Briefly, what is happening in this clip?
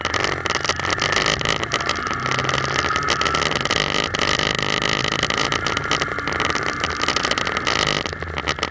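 Motorcycle riding along a road: the engine runs steadily under loud wind and road noise, its note shifting with speed.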